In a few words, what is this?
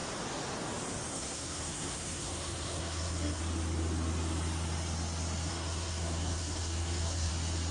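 diesel engine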